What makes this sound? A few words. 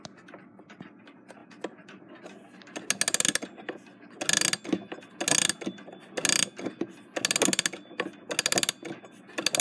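alarm clock winding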